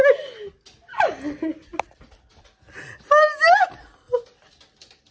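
Women laughing in several high-pitched bursts with pauses between, the last a short giggle near five seconds.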